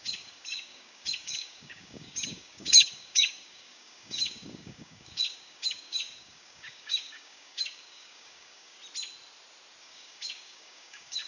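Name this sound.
robin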